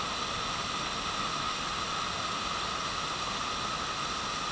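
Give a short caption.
Rain-swollen muddy stream pouring over a stepped concrete weir: a steady, unbroken rush of water.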